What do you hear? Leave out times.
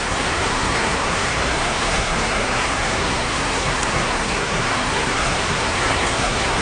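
Steady, even hiss of noise, with a few faint sharp clicks.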